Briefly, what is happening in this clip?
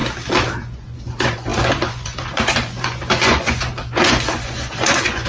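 A large paper envelope being torn open by hand: short ripping and rustling sounds in irregular bursts.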